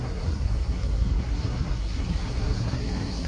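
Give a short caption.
Car driving along a road: a steady, rough low rumble of wind buffeting the microphone mixed with road noise, with a faint high hiss above it.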